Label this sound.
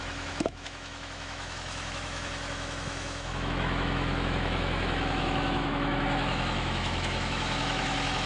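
tractor engine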